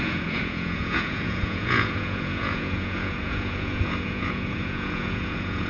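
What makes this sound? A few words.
motorcycle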